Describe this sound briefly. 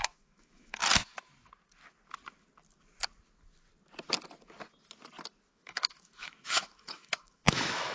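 Benelli SuperNova Tactical 12-gauge pump-action shotgun firing five shots, each with a long echoing tail.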